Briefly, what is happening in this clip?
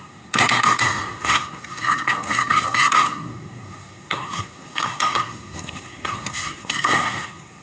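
Metal spoon scraping and clinking against a small stainless steel saucepan in irregular strokes, stirring butter into starch to make a roux.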